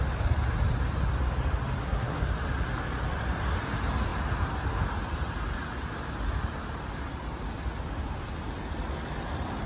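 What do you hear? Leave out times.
Street ambience of steady road-traffic hum.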